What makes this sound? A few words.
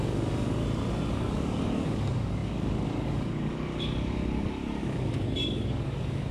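motorcycle engine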